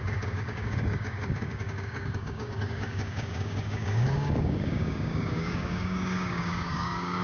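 1991 Polaris Indy 400 snowmobile's two-stroke engine running, its pitch rising quickly about halfway through as the sled speeds up, then holding steady at the higher speed.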